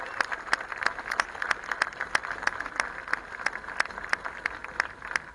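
A crowd applauding, with many sharp individual claps standing out from the general clapping, dying down toward the end.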